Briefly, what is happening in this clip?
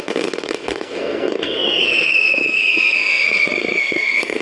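Aerial fireworks going off in quick succession, a dense run of bangs and crackles.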